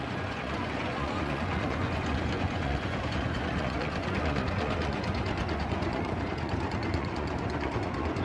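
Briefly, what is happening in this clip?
Vintage tractor engines running as tractors pass close by one after another at parade pace.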